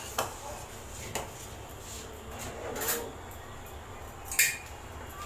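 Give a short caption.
A long stainless steel spoon scraping and clinking against a steel pot while stirring semolina into hot milk, keeping it from forming lumps. The clinks are scattered.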